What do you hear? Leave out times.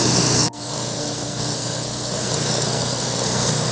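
Motorized rice threshing machine running steadily: a constant engine hum under an even hiss.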